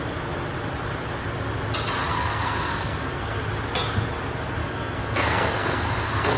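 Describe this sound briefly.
Hydraulic pump running steadily, driving a hollow-ram cylinder that presses a bushing into an excavator link's bore.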